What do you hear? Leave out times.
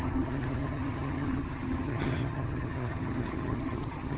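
Kona mountain bike rolling along a packed dirt lane, heard from a camera mounted on the rider: tyre rumble and wind buffeting the microphone, with a steady hum and a few sharp knocks from bumps.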